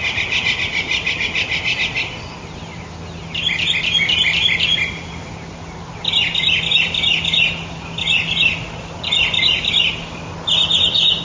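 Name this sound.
bird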